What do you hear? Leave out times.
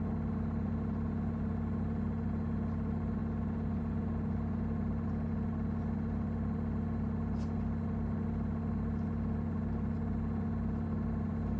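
Gorenje UseLogic front-loading washing machine running a spin-only program: a steady motor hum with a fast pulsing throb as the drum turns.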